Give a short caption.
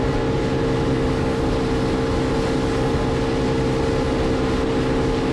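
Evinrude 150 outboard motor running steadily with the boat on plane, a constant engine hum over the rush of water from the hull and wake.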